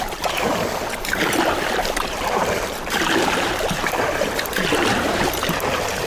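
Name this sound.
kayak paddle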